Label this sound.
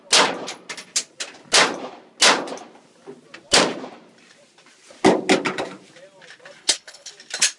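gunshot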